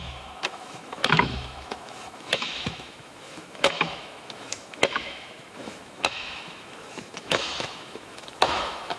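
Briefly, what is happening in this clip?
Axe chopping into a log, carving away wood to shape it.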